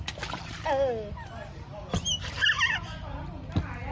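Toddlers splashing in a shallow pool: a few sharp slaps on the water, and a short burst of a small child's high-pitched squeals a little after the middle, the loudest sound.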